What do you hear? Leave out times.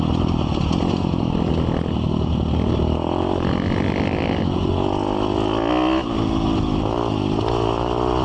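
Pit bike's small single-cylinder engine heard from on the bike, revving up and falling back again and again as the rider accelerates and shifts along a dirt track.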